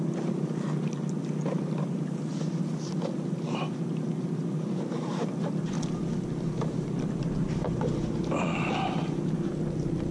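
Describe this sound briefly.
Steady low drone of a distant boat engine.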